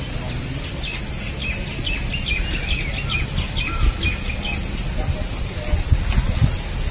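A bird calling a quick run of short chirps, about four a second, for a few seconds, over a low steady rumble of outdoor background noise.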